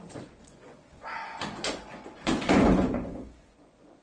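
A door is handled and then slammed shut about two and a half seconds in, a single loud bang that dies away over most of a second. Smaller knocks and rattling come before it.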